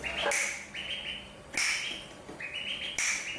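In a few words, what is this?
duckling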